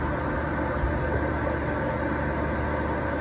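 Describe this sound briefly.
Steady hum of a milling machine's VFD-driven spindle motor running at constant speed.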